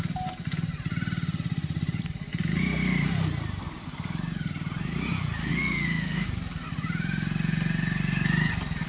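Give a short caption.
Hero Splendor Plus motorcycle's small single-cylinder four-stroke engine running at low revs, the throttle rising and falling as it crawls over rocks, with a few sharp knocks.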